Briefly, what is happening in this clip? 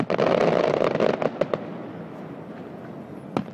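Aerial fireworks shells bursting.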